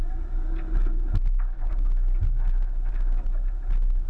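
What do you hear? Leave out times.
1999 Subaru Forester crawling slowly over deep ruts and loose stone: a steady low rumble with frequent knocks and crunches from the tyres, stones and body.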